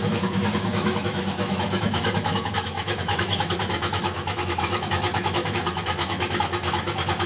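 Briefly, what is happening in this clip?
Turbocharged V8 engine in a Ford Cortina running steadily on its first start-up after being refitted into the chassis. The note stays even throughout.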